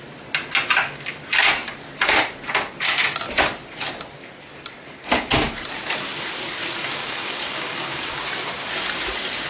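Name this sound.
hail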